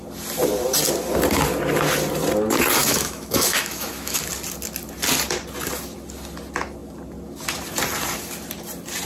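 Paper and plastic packaging rustling and crinkling as items are handled and pulled from a gift box, with a few sharper crackles in the first three seconds and quieter rustling after.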